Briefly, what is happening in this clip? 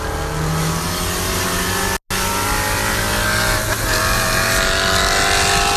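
A Ford Focus ST and a Ford Mustang GT 5.0 accelerating hard side by side at full throttle, the engine note climbing steadily.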